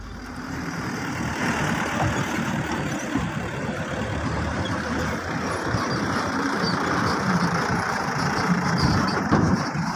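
Diesel dump truck engine running steadily as the truck drives past at close range and pulls away over a dirt track.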